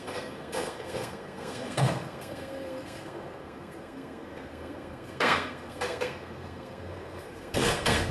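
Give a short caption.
Handling knocks of tools and parts against each other while working on the back of a flat-screen TV.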